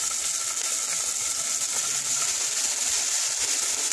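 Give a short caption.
Ginger paste and chopped green chilli sizzling in hot mustard oil in a nonstick wok as they are stirred with a wooden spatula, a steady hiss.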